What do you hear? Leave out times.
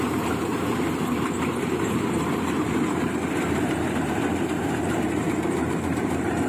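Compact rice combine harvester running steadily while it cuts and threshes rice: an even, dense mechanical din of engine and machinery, unchanging throughout.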